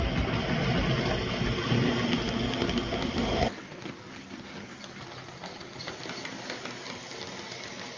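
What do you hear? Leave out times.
Roco model electric locomotives running on model track: the whir of the small electric motors and gears with the rattle of wheels on the rails.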